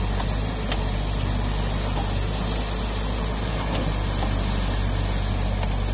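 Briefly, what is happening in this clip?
A New Holland Kobelco E 50.2 C mini excavator's diesel engine runs steadily over water gushing and splashing through a breached beaver dam, with a few faint knocks.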